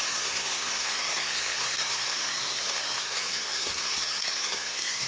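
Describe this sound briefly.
Steady sizzling hiss from a pan of frying broccoli and potatoes as water is poured into the hot oil, with a few small clicks.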